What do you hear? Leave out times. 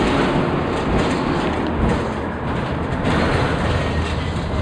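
Dennis Dart bus heard from inside the saloon while under way: engine running with steady road rumble and the noise of the body and fittings.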